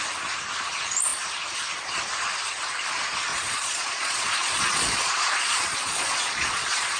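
Baby monkey giving a short, very high-pitched squeal about a second in, then fainter squeaks near the end, over a steady background hiss.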